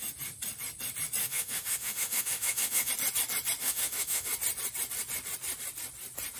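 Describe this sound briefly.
Curved hand pruning saw cutting through the base of a thick bamboo stalk in rapid, even strokes.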